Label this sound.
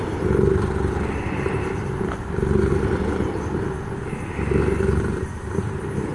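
cat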